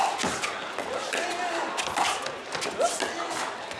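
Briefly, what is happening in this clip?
Pickleball rally.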